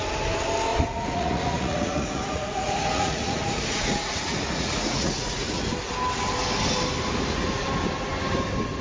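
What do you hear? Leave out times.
Double-deck SNCF TER electric multiple unit running past and drawing away, its traction motors whining in several tones that rise slowly in pitch, over steady wheel and rail rumble.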